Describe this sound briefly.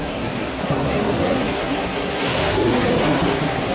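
Ocean surf breaking on a beach.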